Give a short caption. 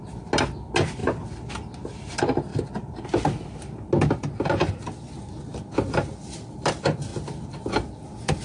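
Scattered, irregular clicks, taps and light knocks of screwdrivers and plastic trim being handled in a car's centre console around the gear shifter assembly.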